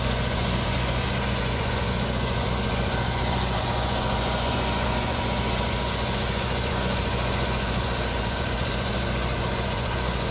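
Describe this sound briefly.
Mahindra Yuvo Tech+ 575 tractor's diesel engine running steadily, driving a Maschio rotavator that tills the soil.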